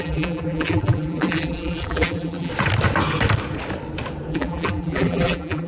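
Irregular light taps, clicks and rubbing from hands handling plastic dolls and brushing past close to the microphone. A louder cluster of knocks comes about two and a half seconds in.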